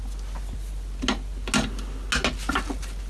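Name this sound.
ink pad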